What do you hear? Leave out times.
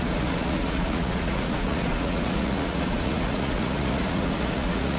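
Steady rush of whitewater pouring over a spillway, loud and unchanging.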